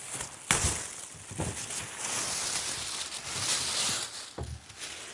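Clear plastic bag rustling and crinkling as it is pulled up off a 3D printer, with a sharp knock about half a second in and a few softer knocks later.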